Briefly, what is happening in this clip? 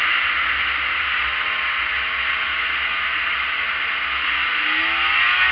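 Arctic Cat ZRT600 three-cylinder two-stroke snowmobile engine running at speed under a steady hiss, its pitch wavering with the throttle.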